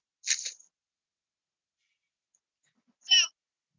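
A sharp sword cutting through a plastic water bottle on a post, heard over a video call: a short sharp hit right at the start and a second brief noise about half a second later. A louder short sound follows about three seconds in.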